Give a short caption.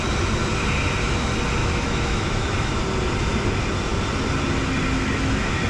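Steady airflow rushing over the fiberglass canopy of a Jantar Std. 2 sailplane in gliding flight, with the variometer's audio tone sliding up and down in pitch as the glider's vertical speed changes.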